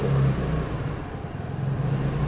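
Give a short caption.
Vespa GTS 300 scooter's single-cylinder four-stroke engine running under way, its note shifting a few times as the throttle opens and eases off, heard from the rider's seat inside an underground parking garage.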